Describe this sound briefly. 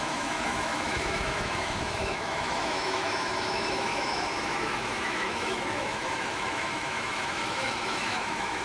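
Band saw running with a steady whine while its blade cuts spoon and spatula blanks from wooden board. The rougher cutting noise underneath changes as the wood is fed through and turned.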